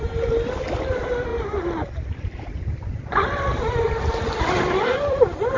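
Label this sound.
RC boat motor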